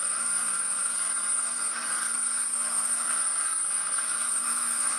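Bench grinder grinding down the metal paddles of a small turbine drive wheel held against the stone: a steady, loud grinding with a high whine over it.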